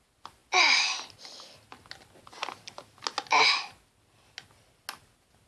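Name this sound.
child voice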